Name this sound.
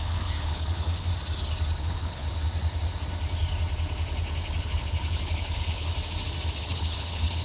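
insects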